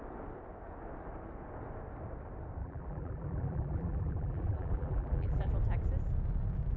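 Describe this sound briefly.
Rocket engine firing on SpaceX's Grasshopper reusable test rocket during a vertical takeoff-and-landing flight, heard through a hall's loudspeakers.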